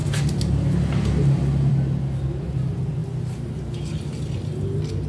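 A low, steady motor rumble, with a few faint clicks.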